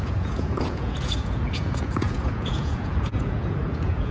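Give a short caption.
Tennis ball struck by rackets and bouncing on a hard court in a rally: a few sharp pops.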